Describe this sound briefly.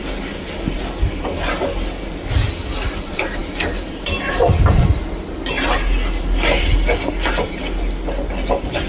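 Metal spatula scraping and knocking against a metal kadai as mutton keema with onions and spices is stirred and sautéed (bhuna), in irregular strokes.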